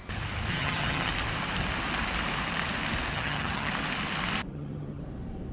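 Park fountain's jets splashing steadily into the basin, a dense hiss that starts suddenly and cuts off suddenly about three-quarters through, leaving a quieter low rumble.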